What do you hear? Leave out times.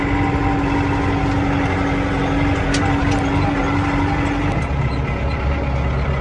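A Case IH tractor's diesel engine running, heard from the operator's seat, starting abruptly after a brief silence with a steady hum.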